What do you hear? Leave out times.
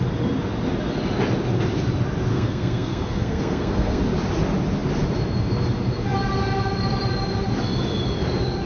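Kawasaki R62 subway train pulling into an underground station and rolling slowly along the platform, a steady loud rumble of wheels and running gear.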